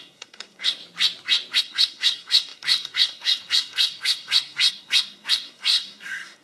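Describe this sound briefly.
Greater green leafbird (cucak ijo) singing its ngekek.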